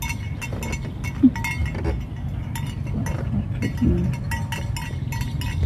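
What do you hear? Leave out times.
Rapid, irregular clinking of a bell on a grazing water buffalo, with a faint ringing pitch.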